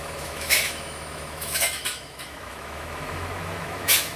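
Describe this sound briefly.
Hino truck's diesel engine running to power a truck-mounted hydraulic crane, its low hum rising and falling in level.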